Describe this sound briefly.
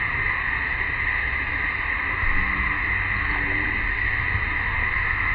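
Steady high-pitched drone of a summer insect chorus, most likely cicadas, over a low rumble.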